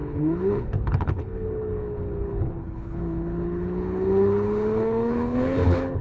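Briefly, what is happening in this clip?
Aston Martin DBS Superleggera's twin-turbo V12 through a Quicksilver Tian sport exhaust, heard from the back of the car as it pulls hard through the gears.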